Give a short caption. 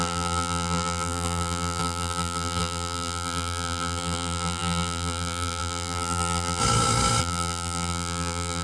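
Massey Ferguson 7715S tractor's six-cylinder diesel running steadily under load while towing an Abbey tanker that is spreading, with a steady high whine over the engine.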